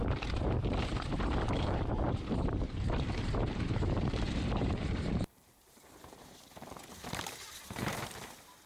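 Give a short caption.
Wind rush on a bike-mounted camera microphone with the rattle and knocking of a downhill mountain bike at speed over a rough dirt trail: tyres on dirt and the bike jarring over bumps.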